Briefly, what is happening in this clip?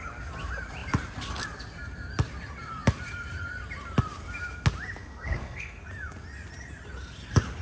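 Basketball bouncing and being dribbled on a court: irregular sharp thuds throughout.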